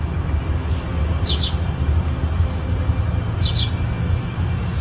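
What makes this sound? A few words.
bird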